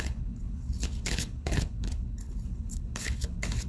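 Deck of oracle cards being shuffled by hand: a run of irregular crisp card snaps and rustles.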